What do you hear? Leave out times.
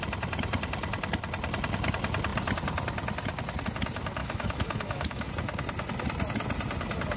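Yanmar L35 air-cooled single-cylinder diesel engine running steadily, its firing strokes a rapid, even beat.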